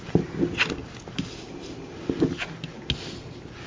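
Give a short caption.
Tarot cards being handled and turned face up on a reading mat: a scattering of soft taps and rustles as each card is flipped and set down.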